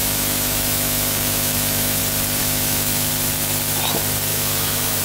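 Steady electrical hum with hiss: room tone of a classroom, with one faint short sound about three and a half seconds in.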